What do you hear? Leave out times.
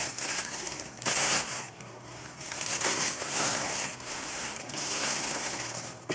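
Thin plastic bag crinkling and crackling as hands pull it off a speaker.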